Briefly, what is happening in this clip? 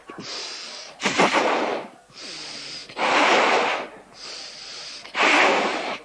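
A yellow rubber balloon being blown up by mouth.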